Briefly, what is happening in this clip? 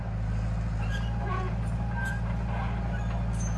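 John Deere 450B crawler bulldozer's engine running hard, working the machine.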